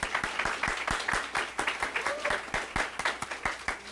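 Applause from a small audience, with one person's hand claps close to the microphone standing out sharply at about five a second. The clapping dies away near the end.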